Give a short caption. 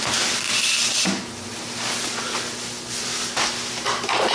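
A plastic tub holding drained engine coolant being handled and shifted on the floor: scattered knocks, scrapes and sloshing liquid.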